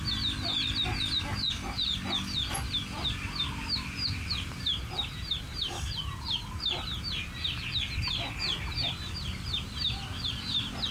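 Chicks peeping: a steady run of short, high, falling peeps, about four a second, without a break.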